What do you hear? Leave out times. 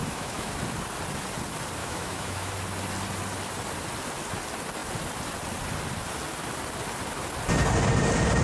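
Heavy rain falling steadily.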